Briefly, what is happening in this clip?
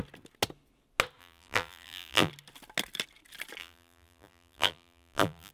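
Hatchet splitting kindling on a wooden chopping block.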